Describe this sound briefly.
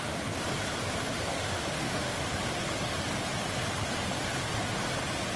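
Mountain stream running full the day after a rain shower, rushing and splashing over rocks in small cascades: a steady rush of water.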